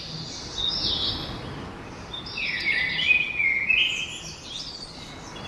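Birds chirping, in short runs of high calls about half a second in and again from about two and a half to four and a half seconds in, over a faint steady background hiss.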